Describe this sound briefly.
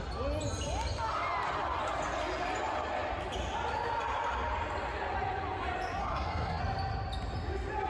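Basketball being dribbled on a hardwood gym floor during live play, with players' and spectators' voices calling out, all echoing in a large gymnasium.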